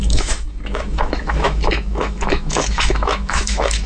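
Close-miked biting and chewing of a sauce-glazed chicken drumstick: a quick, irregular run of clicky mouth sounds, loudest in the first second.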